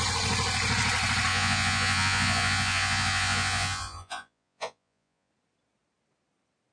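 Motorcycle engine running under a loud, even rushing noise. About four seconds in, all sound cuts off abruptly to near silence, broken by two short clicks just after and one more near the end.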